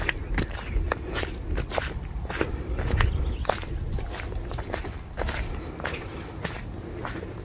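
Footsteps on wet wood-chip mulch from a draft horse and the people walking around it: irregular sharp steps about three a second, over a low rumble.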